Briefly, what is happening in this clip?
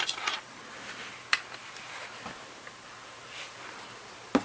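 Hard plastic toy pieces clicking and clattering as they are handled, in a few separate clicks and short bursts with quiet in between.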